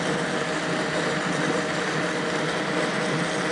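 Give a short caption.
Blendtec 650 blender with a Wildside jar running, mixing a hot, thick sunflower-seed cheese base after agar agar has been added, until it is smooth.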